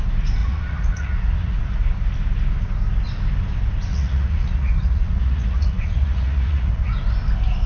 Mariánské Radčice, Tschechische Republik - under bridge, village ambience, water flow
listening to the village from below the bridge, light water flow (Sony PCM D50, Primo EM172)